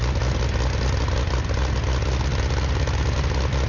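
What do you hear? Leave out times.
Rolls-Royce Griffon 58 36.7-litre V12 aero engine running at idle with its propeller turning.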